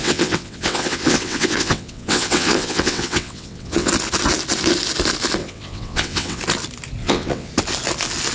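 Clear plastic stretch wrap crinkling and crackling as it is slit with a utility knife and pulled apart by hand, in quick, irregular crackles.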